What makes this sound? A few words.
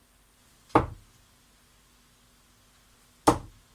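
dartboard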